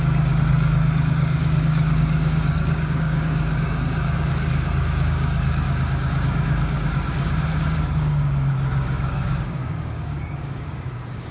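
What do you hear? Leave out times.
Diesel switcher locomotives idling with a steady low engine drone.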